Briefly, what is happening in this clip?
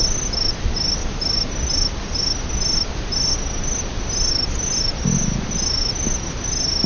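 Insects chirping.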